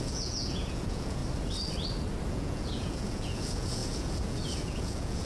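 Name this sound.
bird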